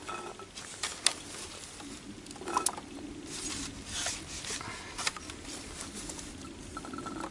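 Ripe black olives scooped by hand and dropped into a glass jar: faint soft pattering with a few scattered light clicks, the loudest about two and a half seconds in.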